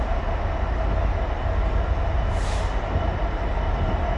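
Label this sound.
freight train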